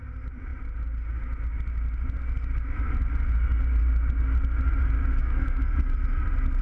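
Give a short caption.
Valtra N101 tractor's engine running under load, heard from inside the cab.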